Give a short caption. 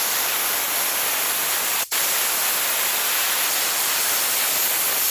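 Optima Steamer steam gun blasting a jet of steam against a brick wall, a loud, steady hiss.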